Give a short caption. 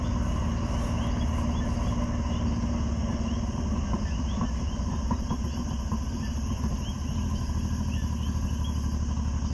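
Chorus of coquí frogs and crickets: many short rising chirps, repeating irregularly, over a steady low hum.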